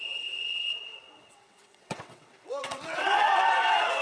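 A referee's whistle blown once, a steady high tone lasting about a second, signalling the free kick. About two seconds in comes a single sharp thud of the ball being struck, then loud overlapping shouting from players and onlookers as the free kick goes in.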